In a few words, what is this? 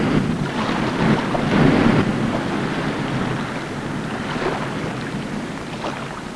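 ocean waves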